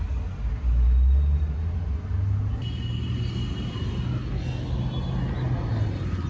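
Low, steady rumble of a car and road traffic, with a single sharp knock near the end.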